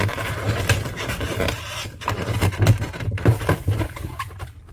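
Inflated 260 latex modelling balloons handled as their two nozzles are knotted together: rubber rubbing and scraping under the fingers, with several sharp clicks, growing quieter near the end.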